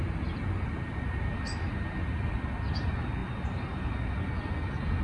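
Steady low rumble of outdoor street ambience, with a few brief high chirps about one and a half and two and a half seconds in.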